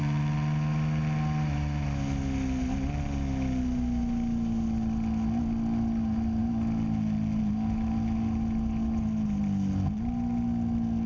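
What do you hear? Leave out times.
Motorcycle engine run hard around a racetrack, its pitch climbing under acceleration and dropping back several times, with sudden steps in pitch at the gearshifts, over steady wind rush.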